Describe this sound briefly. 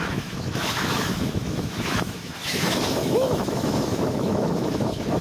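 Skis scraping and slashing through soft spring-snow moguls, a loud rush of snow noise in uneven surges mixed with wind on the microphone.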